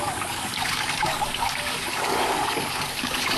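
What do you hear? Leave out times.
Shallow stream water trickling and splashing steadily, with many small splashes throughout.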